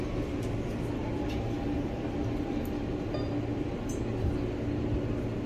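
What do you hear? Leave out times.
Interior of an R160B subway car with Siemens propulsion: the train's steady running rumble and hum as it comes into a station.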